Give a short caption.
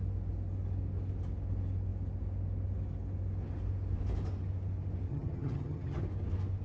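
Volvo B7RLE bus heard from inside the saloon, driveline groaning as the bus pulls away.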